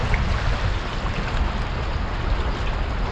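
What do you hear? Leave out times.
Shallow river water running and lapping with a steady rush, broken by a few small splashes.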